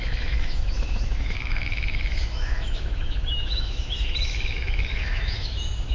03:30 Berlin, Wuhletal - Wuhleteich, wetland